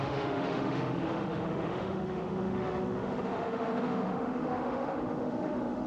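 A PBY Catalina's twin radial engines running as it taxis out for takeoff as a glider tow plane: a steady propeller drone.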